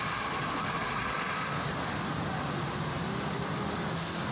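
Heavy city road traffic: a bus's engine running as it pulls away past the curb, then cars passing, over a steady traffic din. A short hiss about four seconds in.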